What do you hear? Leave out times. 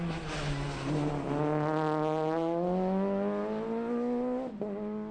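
Citroën C2 Super 1600 rally car's naturally aspirated 1.6-litre four-cylinder engine at high revs. The note dips.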